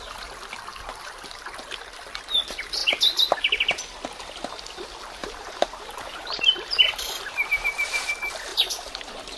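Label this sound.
birds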